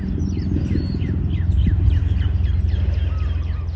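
Many birds chirping, with short downward-sliding calls several times a second, over a steady low rumble.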